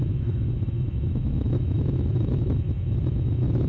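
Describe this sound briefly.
A steady, loud low rumble with a slightly wavering level.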